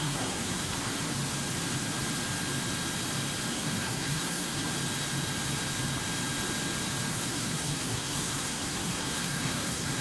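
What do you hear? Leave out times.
PNMP-800 PVC pulverizer mill running steadily while grinding PVC: a loud, even rushing noise with a thin high whine over a low hum.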